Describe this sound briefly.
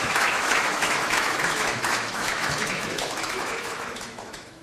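Audience applauding in a hall after an inductee is announced.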